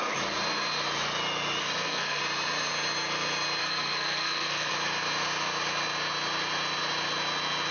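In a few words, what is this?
hydraulic pump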